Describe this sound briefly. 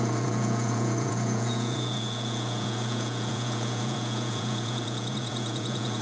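12-inch Atlas metal lathe running with a steady hum while a boring bar cuts inside the bore of a spinning part.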